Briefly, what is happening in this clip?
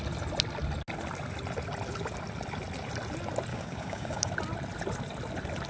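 Wet clay mud squelching and slapping under the hands as it is packed around a leaf-wrapped chicken, with irregular soft pats and wet clicks over a steady watery hiss.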